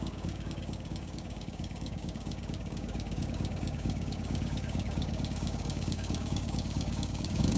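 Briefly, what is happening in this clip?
A Land Rover Series IIa's 2.25-litre four-cylinder petrol engine ticks over evenly at a low, warm idle, heard close to the exhaust manifold. A faint, rhythmic puffing tick runs with the firing: a slight exhaust blow at the manifold-to-downpipe joint, not especially noticeable.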